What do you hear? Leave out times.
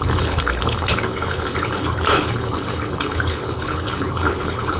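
Chicken curry simmering and bubbling in a pan on a gas burner.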